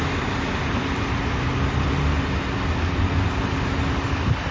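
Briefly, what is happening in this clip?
Road traffic: a vehicle engine running with a steady low hum.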